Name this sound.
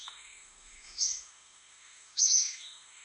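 bird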